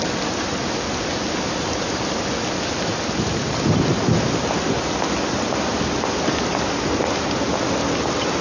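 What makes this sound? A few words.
rain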